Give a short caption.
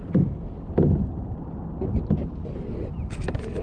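Steady wind and water noise around a plastic fishing kayak, broken by several sharp knocks on the boat.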